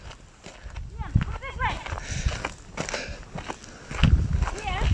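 Herd of cattle walking close by, their hooves thudding on a dirt track and grass, the steps heavier in the last second and a half. Faint voices are heard in between.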